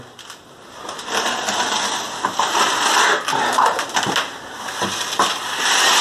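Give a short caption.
Dark-tinted antique mortar being applied to a wall: a rough, scraping hiss that comes and goes in swells.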